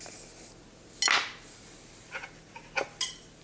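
Jar of Nutella being opened by hand: a sharp knock about a second in, then a few light clicks of the plastic lid being handled and set down.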